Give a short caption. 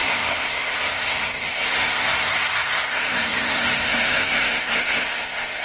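Cordless 24-volt battery pressure washer running steadily: the pump motor's hum under the hiss of the water jet spraying close onto a ribbed plastic floor mat.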